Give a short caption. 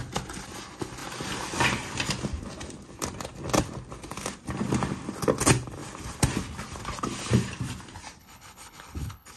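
Hands handling a fabric backpack and its round zippered front pouch: continuous rustling and scraping of the fabric, with sharper scrapes and clicks now and then.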